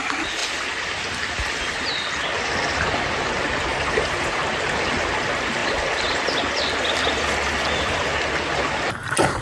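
Shallow mountain creek running over rocks: a steady, gentle rush of water. A single sharp knock near the end.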